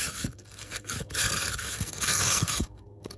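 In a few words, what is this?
plastic tubing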